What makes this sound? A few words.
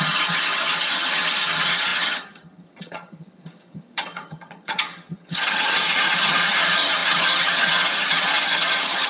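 electric ratchet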